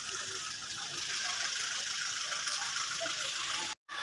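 Outdoor crowd ambience: faint, distant voices of many people under a steady hiss. The sound cuts out completely for a moment near the end.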